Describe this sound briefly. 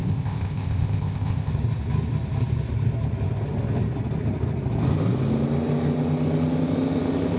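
Dandy Engines 435 ci turbocharged Windsor V8 drag car running rough and lumpy at low revs.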